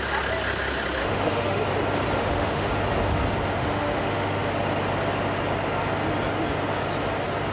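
A heavy vehicle's engine running steadily at idle, a low even hum. The hum changes abruptly about half a second in.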